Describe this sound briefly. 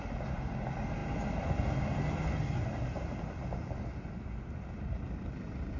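2015 Iveco Stralis 460 tractor unit's six-cylinder diesel engine running as the truck pulls away over gravel.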